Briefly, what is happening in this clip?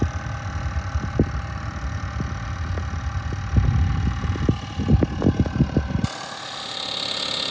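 Mamod live-steam model traction engines running on the spot: the steady mechanical clatter of their small oscillating-cylinder steam engines with hissing steam.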